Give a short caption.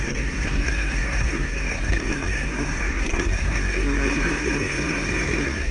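Wingless dirt sprint car's engine heard onboard at racing speed.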